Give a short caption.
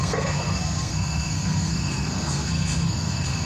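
Steady high-pitched insect chorus droning without a break, over a low steady rumble.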